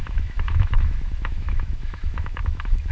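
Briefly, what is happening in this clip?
Mountain bike ridden fast over a dry, rough dirt singletrack: tyres crunching over dirt and stones, with the chain and frame rattling in quick clicks and knocks over the bumps.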